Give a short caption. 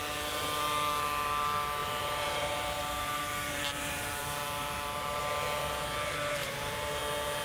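Small 3-volt toy DC motor driving a plastic propeller on a Styrofoam boat, running steadily with an even buzz that vibrates the foam hull.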